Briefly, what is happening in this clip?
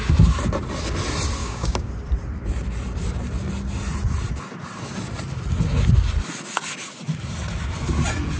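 Soft rubbing and handling noises from a gloved hand working close to the microphone.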